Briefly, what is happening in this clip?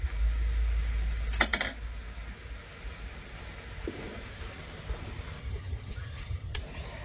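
A metal spatula knocking and scraping in an iron kadhai of frying cabbage and brinjal.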